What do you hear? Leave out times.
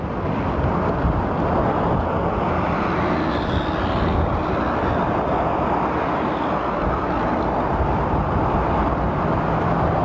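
Ford F-350 pickup's engine running as the truck drives slowly past at low speed, mixed with wind noise on the microphone.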